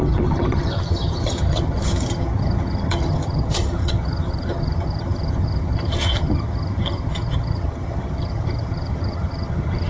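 Scattered clicks and knocks of hands working on a canoe's homemade side stabilizer: a cluster right at the start, a sharp click about three and a half seconds in and more knocking later. A faint high chirping pulses several times a second underneath.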